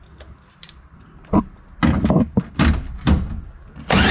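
A string of separate knocks and thunks from hands and tools working on the underbody panel fasteners beneath the car, then a louder, harsher burst with a rising whine near the end.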